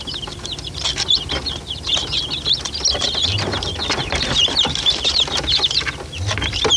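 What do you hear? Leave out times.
A brood of young Rhode Island Red chicks peeping without a break, many short high chirps overlapping, with a few sharp taps among them.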